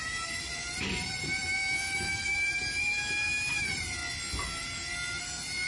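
Electric hydraulic jack pump powered by an 18-volt Milwaukee battery, running with a steady whine as it lifts a roughly 3,000-pound race car. The pitch creeps up slightly, then dips a little about three and a half seconds in. A sharp click sounds about half a second in.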